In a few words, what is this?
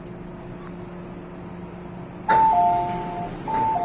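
train chime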